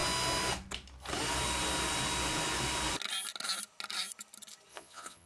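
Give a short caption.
Power drill turning the adjustment shaft of a 3D-printed router lift in three runs.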